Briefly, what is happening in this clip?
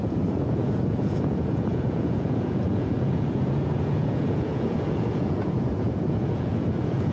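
Inside a semi-truck's cab while driving: the diesel engine running and road noise, steady throughout.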